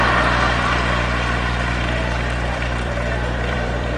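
Congregation in a large hall reacting with a soft wash of laughter and murmuring that slowly fades away, over a low steady hum.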